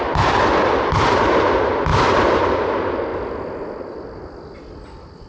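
Four shotgun shots in quick succession, a little under a second apart, fired from a Stoeger M3000 12-gauge semi-automatic shooting buckshot. Each blast rolls off in a long echo through the woods, and the echo fades away over about three seconds after the last shot.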